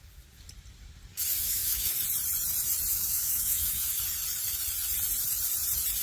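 Aerosol cooking spray (Pam) hissing in one continuous spray of about five seconds as it coats a cast-iron pie iron, over a low rumble of wind.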